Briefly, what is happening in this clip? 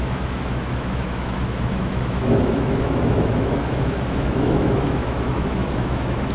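Steady rain falling.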